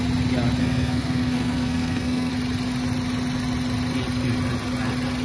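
Suzuki Baleno's M15 four-cylinder petrol engine idling steadily with an even hum, heard close up in the engine bay.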